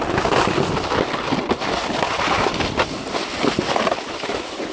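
Irregular crunching and crackling with many sharp clicks: a handheld camera being jostled close to the microphone while its holder walks through packed snow.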